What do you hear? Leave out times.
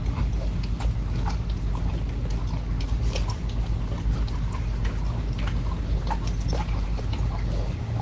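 XL pitbulls chewing and crunching raw chicken, with many short, irregular crunching clicks over a steady low rumble.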